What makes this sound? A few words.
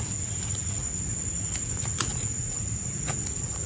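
footsteps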